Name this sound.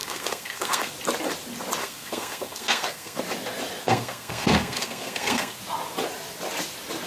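footsteps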